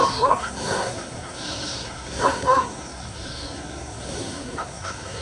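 A dog whining in short, high, rising yelps: a pair right at the start, a fainter one about a second in, and another pair about two and a half seconds in.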